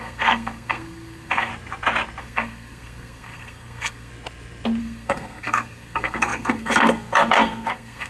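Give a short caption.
Irregular sharp clicks and taps of pliers and metal parts being worked at an electric water heater's lower heating element and thermostat while they are fitted.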